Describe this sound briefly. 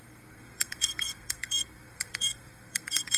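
ISDT BC-8S battery checker's buzzer giving short, high-pitched beeps, about a dozen in irregular quick succession, some in quick pairs. These are key-press beeps as its buttons are pressed to step through the battery-type settings.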